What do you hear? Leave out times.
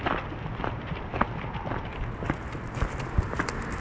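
Footsteps and a pack donkey's hooves on a gravel track, an irregular run of steps and stone clicks.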